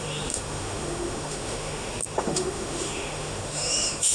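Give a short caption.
Small kitchen knife cutting apricots in the hand over a wooden chopping board: a few soft clicks and taps.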